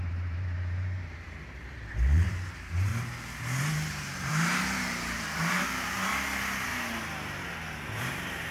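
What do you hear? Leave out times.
BMW X5 3.0d's straight-six diesel engine being revved over and over while parked.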